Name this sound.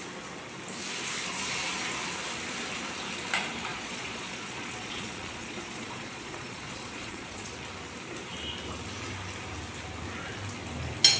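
deep frying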